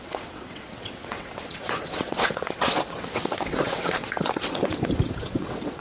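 Small dog lapping at its bowl: a quick, irregular run of wet licks and small clicks that picks up about a second in.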